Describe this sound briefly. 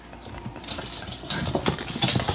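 Young kittens playing on a hardwood floor: scuffling and skittering paws, and toys being batted and chewed, in uneven little clicks and rustles.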